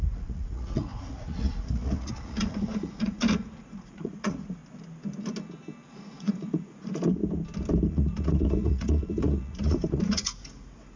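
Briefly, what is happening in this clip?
Tongue-and-groove pliers clicking and clanking against a metal supply-line nut under a kitchen sink as it is loosened, with low thumps and rubbing from hands and tools in the cabinet.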